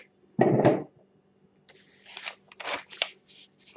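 Clear plastic cutting plate of a Big Shot die-cutting machine being handled and laid over metal dies. One loud plastic clatter comes a little over half a second in, then a run of light clicks and scrapes.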